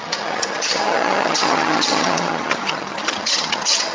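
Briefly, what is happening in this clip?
Thread tap being turned by hand in a tap wrench, cutting threads in a small metal part with irregular metallic clicks and creaks. The stripped hole is being tapped out to take a helicoil thread insert.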